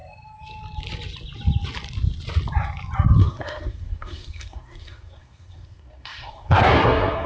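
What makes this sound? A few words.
voices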